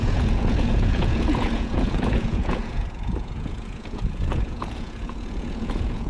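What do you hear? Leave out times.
Mountain bike riding down dirt singletrack: wind rumbling on the handlebar camera's microphone over the crunch of tyres on the trail, with frequent small rattles and knocks as the bike goes over bumps.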